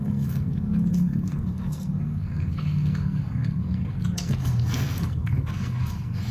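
People chewing bites of sweet martabak with crisp edges: soft, irregular crunching over a low steady drone.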